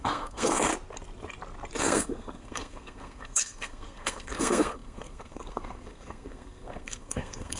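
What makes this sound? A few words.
noodle slurping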